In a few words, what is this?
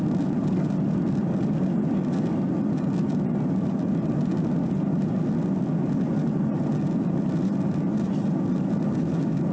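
jet engine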